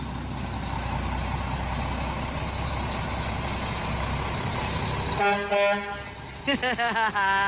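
Heavy flatbed boom truck's engine running steadily as it drives slowly in, then its horn sounding about five seconds in: one longer blast, followed by several short toots.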